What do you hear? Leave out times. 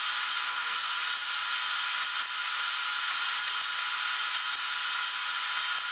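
Milling machine spindle running steadily while cutting a small steel camshaft blank: an even high-pitched whine over a hiss.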